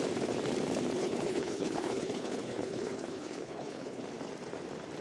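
A field of trotters in harness passing: a dense clatter of hooves and sulky wheels on the track, dying down over the last few seconds.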